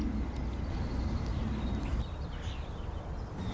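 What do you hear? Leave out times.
Outdoor ambience.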